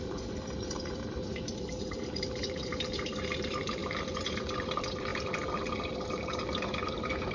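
Hot water poured from a camping kettle in a thin stream onto coffee grounds in a paper filter cone, trickling and dripping steadily. It cuts off abruptly near the end.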